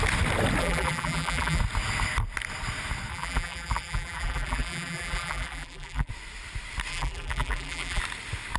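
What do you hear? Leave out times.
Wind buffeting the microphone of an action camera on a windsurf rig, with water rushing and splashing past the board at speed.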